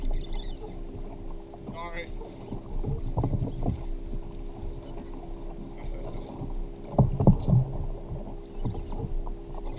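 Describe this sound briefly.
Water slapping and rumbling against a plastic fishing kayak's hull while a fish is fought on rod and reel.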